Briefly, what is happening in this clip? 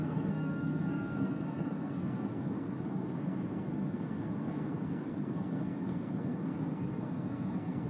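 Steady cabin drone of an Airbus A330-300 airliner in descent, heard from inside the cabin: engine and airflow noise, low and even.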